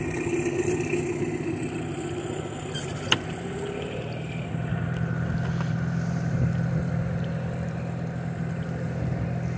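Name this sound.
boat engine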